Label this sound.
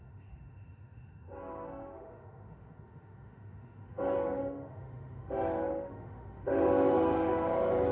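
train horn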